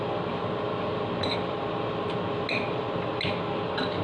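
Metal spoon clinking against a bowl while scooping food: four short, sharp clinks spread over a few seconds, over a steady background hum.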